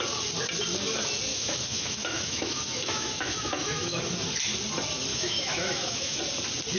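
Meat and onion sizzling in oil in a large steel pan, stirred and scraped across the pan with two wooden spatulas, giving many short scrapes and knocks over a steady frying hiss.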